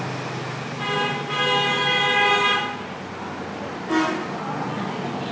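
A vehicle horn honking, one steady held tone lasting about two seconds, then a brief second sound about a second later, over a steady hum of traffic.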